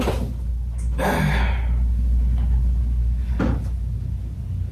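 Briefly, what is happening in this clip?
A person sighing.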